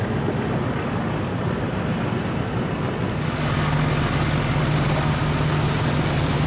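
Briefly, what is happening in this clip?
Steady low drone of a ship's engine under wind buffeting the microphone and water rushing past the hull.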